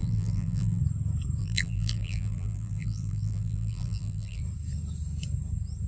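A steady low rumble with faint, scattered bird chirps and a thin, steady high-pitched tone behind it.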